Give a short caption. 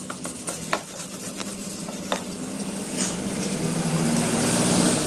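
Parts of an old 600-watt electric hand planer being cleaned: a bristle brush scrubbing the metal housing with quick, scratchy strokes and a hiss of spray cleaner on the base plate.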